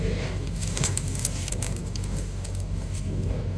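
Small clicks and rustles of a gold pendant and its paper price tag being picked up and handled, densest around the middle with one sharper click, over a steady low hum.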